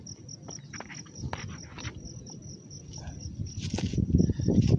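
Insect chirping in a steady trill of rapid, evenly spaced pulses. A few scattered clicks, and from about four seconds in a louder low rustling noise close to the microphone.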